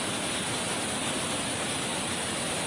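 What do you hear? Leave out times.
Benne Hole Falls in heavy flow, heard close up: a loud, steady rush of falling white water that never lets up.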